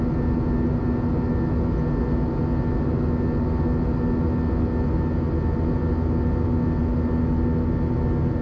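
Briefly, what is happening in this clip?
Airliner cabin noise: a steady, loud rumble of engines and rushing air with a constant drone, unchanging throughout.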